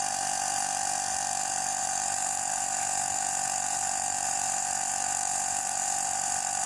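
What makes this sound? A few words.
air compressor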